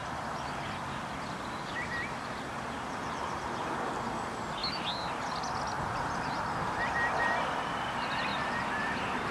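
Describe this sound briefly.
Small outboard motor on a boat running steadily in the distance, with birds chirping.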